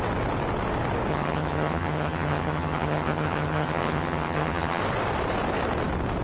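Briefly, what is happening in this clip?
Ultralight aircraft in flight: a steady engine drone under a loud, continuous rush of wind on the microphone.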